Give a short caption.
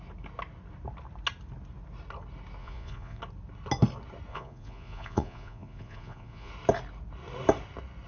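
Metal fork clinking and scraping against a plate while eating, with about half a dozen sharp clinks spread through.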